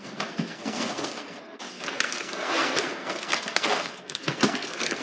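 A large plastic bag of dry puppy food crinkling as it is handled, then dry kibble pouring out of it into a plastic dog bowl. The sound cuts off suddenly near the end.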